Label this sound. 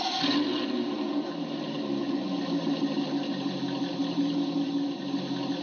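car engine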